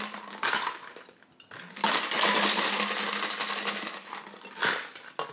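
Water poured from a plastic bottle into a metal-rimmed insulated tumbler: a steady rush of pouring for about two and a half seconds from around two seconds in, with sharp clinks of the bottle or ice against the tumbler before and after.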